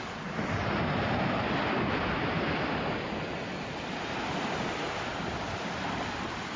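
Small Mediterranean waves washing onto a sandy shore, mixed with wind on the microphone; the wash swells to its loudest about one and a half seconds in, then settles.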